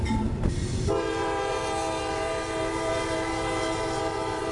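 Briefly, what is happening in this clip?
Diesel freight train at a grade crossing. A crossing bell rings rapidly over the low rumble of the locomotives.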